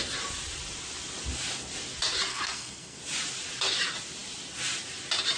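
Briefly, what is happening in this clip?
Vegetables and pork sizzling in a hot wok while being stir-fried.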